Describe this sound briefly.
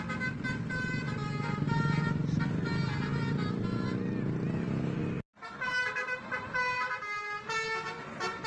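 Bus 'telolet' horns, the multi-trumpet electric horns of Indonesian intercity buses, playing rapid runs of short changing notes over the rumble of a passing bus engine.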